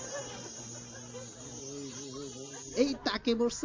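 Voices: a low, fairly level voice under a steady hiss, then loud, lively voices breaking in about three seconds in.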